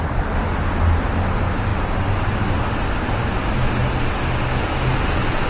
Washington DC, K ST NW - Tunnel
USA, Virginia, Washington DC, Cars, Truck, Tunnel, Road traffic, Binaural